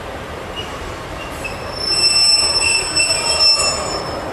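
Two-car diesel multiple unit moving slowly through the station with a high metallic squeal of several steady pitched tones. The squeal starts about one and a half seconds in, is loudest through the middle and fades out near the end, over a steady low rumble.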